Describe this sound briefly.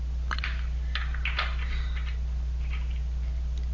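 Computer keyboard keystrokes.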